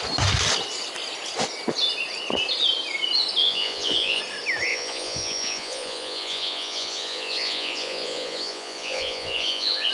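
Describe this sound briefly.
Tropical woodland ambience: birds chirping in scattered bursts over a steady high insect whine.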